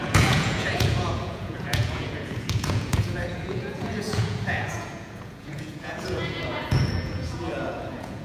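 Volleyballs being hit and bouncing on a hardwood gym floor in a large gym: a run of sharp slaps and thuds, the loudest about half a second in and again near the end, with voices in the background.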